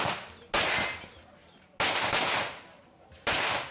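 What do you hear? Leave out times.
Pistol shots fired in quick pairs and short strings, around thirty in all, with brief pauses between groups. Each shot leaves a short echo.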